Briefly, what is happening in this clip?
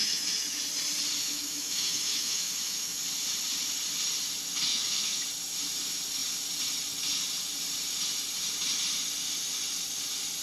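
Compressed air hissing hard out of an RV bathroom sink faucet into a stainless steel basin, spraying water ahead of it as the water line is blown out for winterizing.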